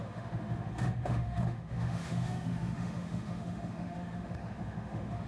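Dive boat's inboard engines running at low speed as it pulls away from the dock, a steady low hum. Three quick thumps a little over half a second in.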